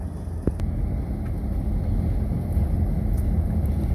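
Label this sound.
locomotive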